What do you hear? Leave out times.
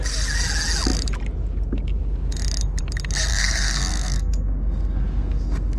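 A spinning reel being cranked in several spells with short pauses, its gears and rotor whirring as the lure is worked back.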